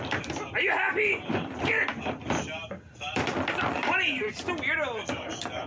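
Sharp knocks of a foosball being struck by the rod figures and banging off the table's walls in fast play, the loudest cluster a little past halfway, amid excited voices.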